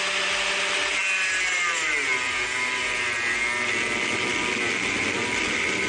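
Corded angle grinder cutting into a seized steel bearing on a chaff cutter's shaft, with a harsh grinding hiss over the motor whine. About half a second in, the whine drops in pitch as the disc bites and the motor slows under load, binding because the disc is being twisted and bent in the cut.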